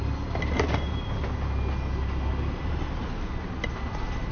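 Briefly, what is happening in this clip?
Double-decker bus heard from inside on the move.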